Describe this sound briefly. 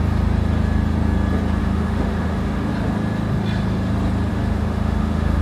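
Steady low hum of construction-site machinery running at a constant speed, with a few faint clicks and one sharp knock late on.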